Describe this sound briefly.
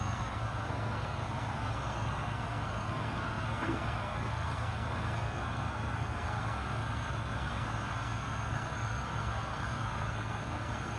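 Diesel engine of a heavy wrecker tow truck running steadily as a low hum, powering its boom winch while it lifts a car out of the water.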